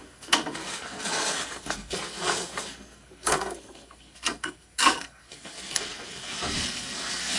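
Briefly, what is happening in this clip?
Small die-cast toy cars clinking and clattering as they are handled and dropped into the plastic rear hopper of a toy garbage truck, with irregular rattling and scraping bursts.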